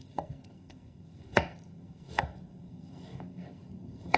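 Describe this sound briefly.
Small knife cutting and peeling a golden kiwi on a plastic cutting board.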